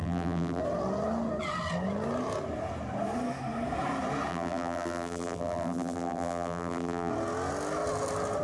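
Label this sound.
car burnout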